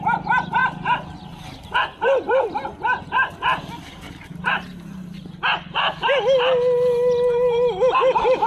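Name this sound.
dog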